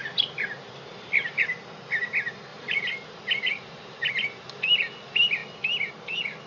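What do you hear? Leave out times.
Recorded bird chirps played back from a bird-sound video.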